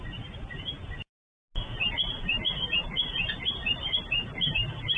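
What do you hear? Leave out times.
Coquí frogs calling in a night chorus.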